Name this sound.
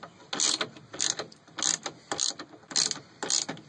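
ratchet wrench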